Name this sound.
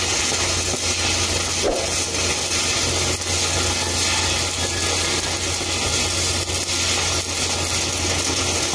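chime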